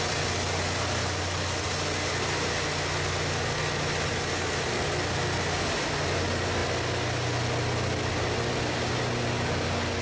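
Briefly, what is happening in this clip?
Loram rail grinder train rolling slowly past, its diesel engines running with a loud, steady hum under a dense, even wash of noise.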